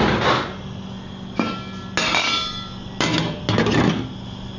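Metal pot lids and cookware clanking: several sharp knocks, some ringing on briefly. A glass pot lid with a steel rim is being hunted out and set onto a stainless steel saucepan.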